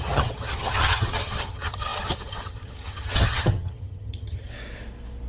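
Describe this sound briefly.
Polystyrene foam packing sheets scraping and rubbing against each other and the cardboard box as they are lifted out and set down, in several separate bursts with a few light knocks.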